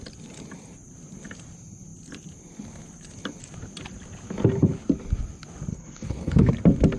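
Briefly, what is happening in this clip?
Knocks and thumps against a plastic fishing kayak's hull and gear as a landed fish and tackle are handled aboard, in four short clusters. A steady faint high-pitched tone runs underneath.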